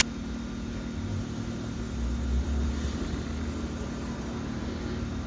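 Frying tofu sizzling in a pan, cut off abruptly a moment in, then a low steady background hum.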